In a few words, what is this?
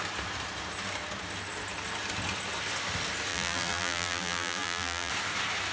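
toy train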